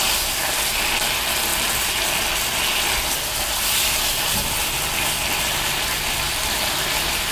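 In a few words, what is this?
frying chicken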